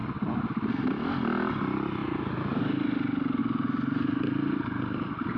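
Husqvarna FE501's single-cylinder four-stroke engine running while the bike is ridden, over a haze of wind and riding noise. The revs shift around one to two seconds in, then hold steady.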